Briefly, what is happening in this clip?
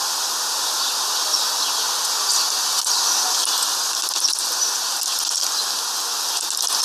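Great spotted woodpecker pecking at food on a feeder: irregular sharp taps and clicks, sometimes in quick clusters of two or three, over steady background noise.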